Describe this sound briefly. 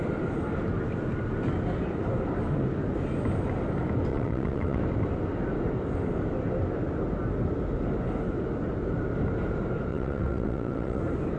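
R179 subway car running through a tunnel, heard from inside the car.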